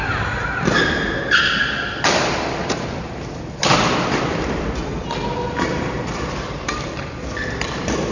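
Badminton rally: racket strings striking a shuttlecock about half a dozen times, each a sharp crack that rings on in a large hall. Short squeaks of shoes on the court come between the first shots.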